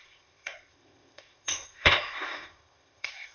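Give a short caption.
Kitchen handling sounds in short separate bursts with silent gaps between: a wire whisk scraping through a semolina mixture in a stainless steel bowl, dough being pressed by hand into a glass baking dish, and a knife scoring the dough.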